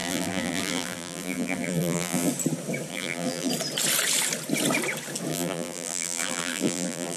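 Water splashing and sloshing at the edge of the bank, irregular, with a few louder splashes spread through, as a hooked bass is drawn in to be landed by hand.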